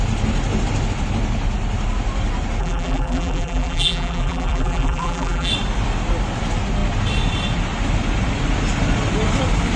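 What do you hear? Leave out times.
Motorised sugarcane juice crusher running steadily, its rollers and gears turning with a constant low hum and rumble. A few short clinks come near the two-thirds mark.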